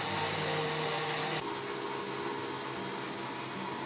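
Electric mixer grinder's small jar running at low speed, blending egg, garlic and lemon juice: a steady motor whine with the noise of the spinning blades. The pitch shifts slightly about one and a half seconds in.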